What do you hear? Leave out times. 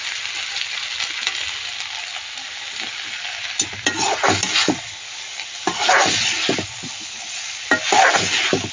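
Masala paste with tomato frying in hot oil in a pan, sizzling steadily as it is fried down.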